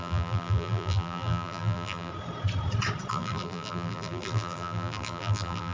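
Close-mic chewing while eating by hand: irregular soft mouth clicks and smacks with low, muffled chewing pulses.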